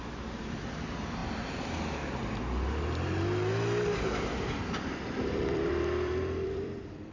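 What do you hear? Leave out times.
Cars driving past and accelerating, one after another, their engine notes rising in pitch.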